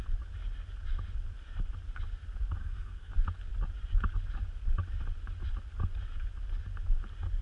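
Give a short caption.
Running noise on a runner's body-worn action camera.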